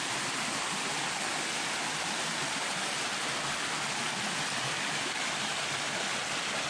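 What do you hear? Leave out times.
Steady rush of a shallow mountain creek running over rocks and small cascades.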